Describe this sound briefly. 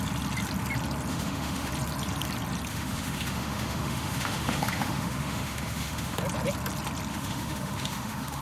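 Water from a garden hose pouring and trickling steadily into a plastic tub and the puddle around it, over a steady low hum.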